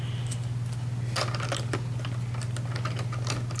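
A few light plastic clicks of LEGO pieces being handled, with a cluster near the end as a hand works the set's seat mechanism, over a steady low hum.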